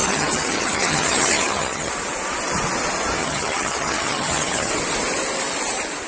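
Sea surf washing onto a sandy beach, a steady rushing noise with some wind rumble on the microphone, easing off slightly near the end.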